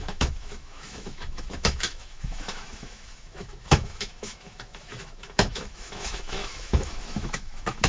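Irregular clicks and knocks from a motorhome cab floor carpet being worked free of its press-stud poppers by hand.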